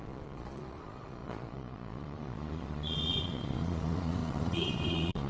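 Low road-traffic rumble growing louder, with two short toots of a vehicle horn about a second and a half apart.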